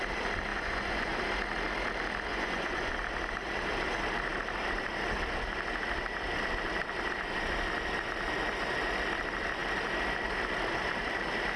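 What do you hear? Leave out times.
A motor running at a constant speed, with a steady high whine over a continuous rushing noise.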